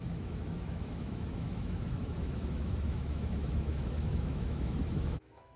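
Heavy rain hitting a moving car's windshield and roof, heard from inside the car along with wet-road tyre noise: a loud, even hiss with a deep rumble underneath. It starts suddenly just under half a second in and cuts off abruptly about a second before the end.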